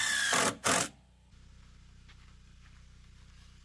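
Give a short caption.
Cordless drill-driver run in five short bursts into the deck's wooden boards, its motor whine dipping in pitch under load. Later there are a few light clicks.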